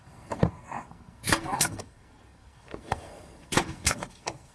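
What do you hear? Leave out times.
Craftsman CMPBN18SB 18-gauge pneumatic brad nailer firing brads into a wooden door board: a series of sharp shots, mostly in quick pairs.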